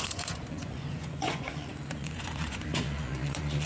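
A small knife cutting and scraping through the roots and rhizome of a Calathea lutea clump being divided, heard as a few separate crackling snips and scrapes.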